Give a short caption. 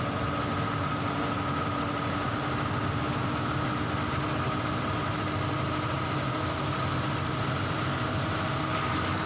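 Tata 2518 tipper truck's diesel engine running steadily, heard from inside the cab, with a steady high whine over it while the tipper body is raised to unload.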